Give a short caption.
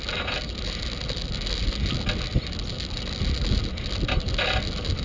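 Wind and low rumble on a bicycle-mounted camera as the bike rides along, with small ticks and rattles.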